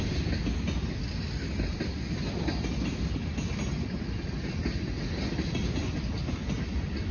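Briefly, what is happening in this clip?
Freight cars rolling past on steel rails: a steady, loud rumble of wheels and car bodies.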